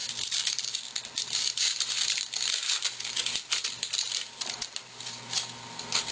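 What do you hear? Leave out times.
A 2011 Topps baseball card pack's wrapper being torn open and crumpled by hand, in a run of quick crinkling and crackling.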